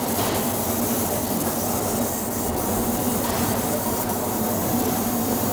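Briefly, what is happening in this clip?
Laser engraving machine running as it marks text into a phone case: a steady mechanical noise with a constant low hum.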